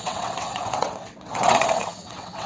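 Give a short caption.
Plastic toy motorcycle pushed back and forth by hand across a hard floor.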